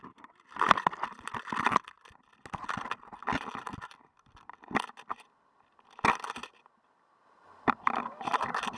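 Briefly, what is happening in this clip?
Rapid, irregular clicking, rattling and scraping of an underwater action-camera rig on a jig fishing line, knocking about as cod strike and tug at the jig.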